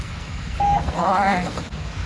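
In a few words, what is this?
dog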